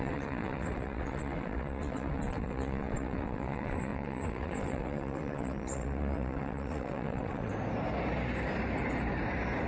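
Steady low rumble of distant road traffic. Small birds give short, high-pitched, falling chirps: a run of them a little before halfway and a few more near the end.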